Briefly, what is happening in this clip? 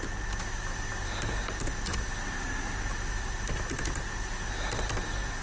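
Computer keyboard keystrokes: irregular clicks as numbers are typed in, in small clusters with pauses between, over a steady background hum.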